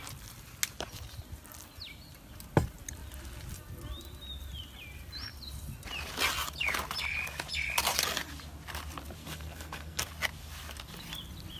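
Birds chirping now and then over a quiet outdoor background, with a single sharp knock about three seconds in and a stretch of rustling and scraping around the middle.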